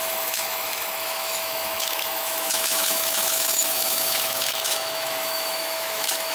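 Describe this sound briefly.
Hart vacuum cleaner running with a steady whine while sucking up confetti, coins and small bits of wood from carpet. The debris crunches and clicks in scattered bursts as it is drawn through the head into the clear dust bin.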